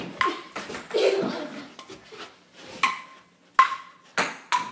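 Ping-pong rally: a ball clicked off paddles and bouncing on the table, about seven sharp hits with a short gap in the middle, several of them ringing with a brief high ping.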